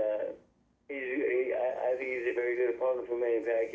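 A man speaking over a conference-call telephone line, sounding thin with no highs, with a short pause about a second in.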